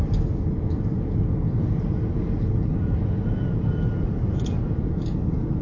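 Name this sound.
car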